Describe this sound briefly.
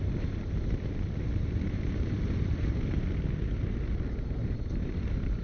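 Honda NC700X motorcycle's parallel-twin engine running at road speed, with steady wind rush over the on-board microphone.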